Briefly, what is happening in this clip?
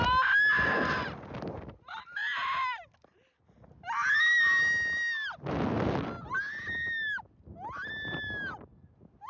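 Riders on a slingshot thrill ride screaming in terror, a long run of drawn-out, high-pitched screams one after another, broken by a few brief rushes of noise as the capsule is flung through the air.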